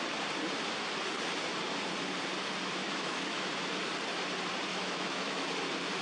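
Steady, even hiss of outdoor background noise with a faint low hum; no distinct animal calls or knocks stand out.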